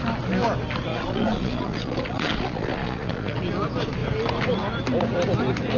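Players' voices chattering at a baseball field, with several sharp knocks of a baseball being thrown and caught in leather gloves; the loudest crack comes about two and a half seconds in, with fainter ones near the start and in the last second and a half.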